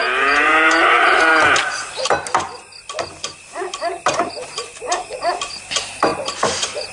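A cow moos once, a long call of about two seconds that drops in pitch at its end. Scattered light knocks and clinks follow.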